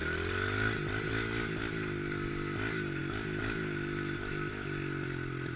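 Yamaha TT-R110 dirt bike's small single-cylinder four-stroke engine pulling away and accelerating in the low gears. Its pitch climbs at the start, then rises and dips several times as the throttle and gears change.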